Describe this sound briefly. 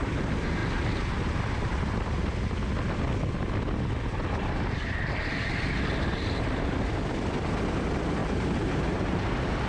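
Sodi racing kart's engine running hard at racing speed, its pitch rising and falling as the kart brakes and accelerates through corners, under a steady rush of wind on the onboard microphone.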